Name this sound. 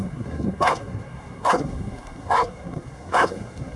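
dog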